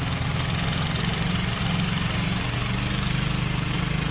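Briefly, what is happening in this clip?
Ariens Deluxe 24 two-stage snowblower engine running under load while clearing and throwing snow.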